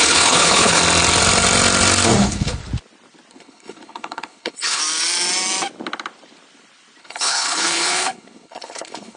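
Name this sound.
drill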